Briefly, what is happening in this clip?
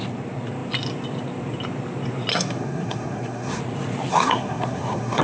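Light clicks, taps and metal clinks of small HX35 turbocharger parts being handled as the thrust washer is fitted by hand, mixed with rubbing on the phone.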